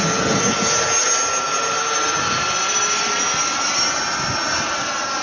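120 mm electric ducted fan of a radio-controlled jet model in flight: a steady high-pitched whine over a rushing of air, with a higher tone that wavers and dips slightly as the jet turns.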